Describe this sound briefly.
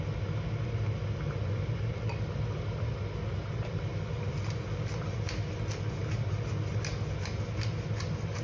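Steady low mechanical hum.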